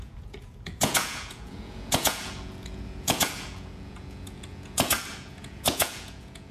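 Pneumatic air stapler firing 1.5-inch staples into the wooden corner joint of a beehive body, about seven shots roughly a second apart, each a sharp double crack.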